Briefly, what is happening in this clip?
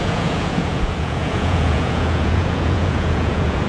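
Steady rush of water pouring over a dam spillway, an even, unbroken noise.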